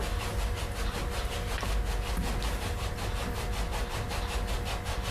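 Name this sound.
room tone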